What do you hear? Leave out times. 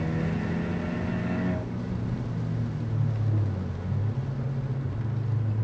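Alfa Romeo MiTo engine heard from inside the cabin at track speed.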